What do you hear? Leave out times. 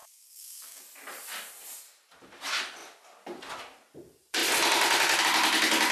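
Pneumatic stapler fired into the ceiling.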